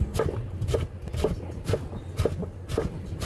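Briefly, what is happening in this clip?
Chef's knife dicing a zucchini on a wooden cutting board.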